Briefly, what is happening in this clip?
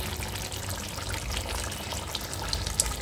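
Chicken curry simmering in an open kadai on a gas stove: a soft, steady bubbling with small scattered pops.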